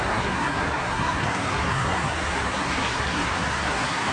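Steady outdoor city road-traffic noise: an even hiss with a low rumble underneath.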